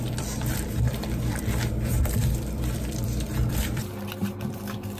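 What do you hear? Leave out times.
A loose plastic glove crinkling and bread dough squelching as a hand kneads soft butter into sticky dough in a glass bowl: irregular soft squishes and crinkles.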